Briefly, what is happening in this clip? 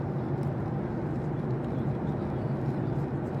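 Cabin noise of a jet airliner in flight: the turbofan engines and rushing airflow make a constant low drone that stays level throughout.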